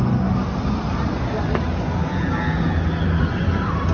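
Indistinct voices over a steady low rumble and hiss.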